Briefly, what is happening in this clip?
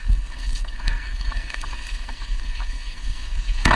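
Electric dirt bike ridden over rocky singletrack.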